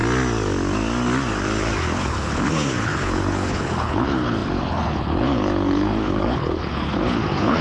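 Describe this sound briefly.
Dirt bike engine revving up and down over and over as the throttle is opened and closed, heard close up from the rider's seat.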